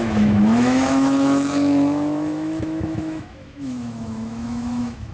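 Rally car, a BMW sedan, accelerating hard past at full throttle: the engine revs climb steeply, with a quick upshift a little under half a second in, then pull on through a long rising note. A little after halfway it lifts off or shifts, dropping sharply in loudness for a moment, then runs on at a steady, slightly falling pitch.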